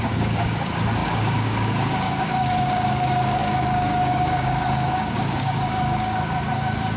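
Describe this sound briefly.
Small petrol go-kart engines running steadily as the karts drive around the track.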